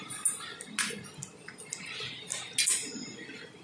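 A few scattered light clicks, about four, the sharpest a little before three seconds in.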